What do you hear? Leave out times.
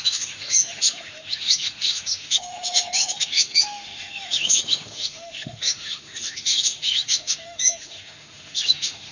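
A flock of budgerigars chattering, a dense, continuous run of quick high chirps and warbles.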